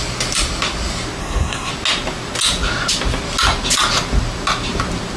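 About a dozen sharp clicks and soft slaps at irregular intervals, from hands tapping, clapping together and brushing against each other and a shirt during sign-language gestures.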